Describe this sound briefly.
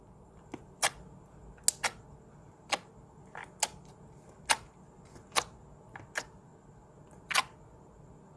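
Clear glitter slime worked by fingers, making sharp wet pops and clicks as air pockets burst.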